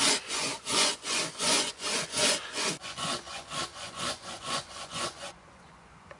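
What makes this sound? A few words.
auger and chisel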